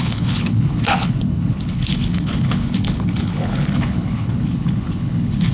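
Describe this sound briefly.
Fillet knife slicing along a northern pike's rib bones, with faint irregular ticks and crackles as the blade rides over the bones and the flesh pulls away.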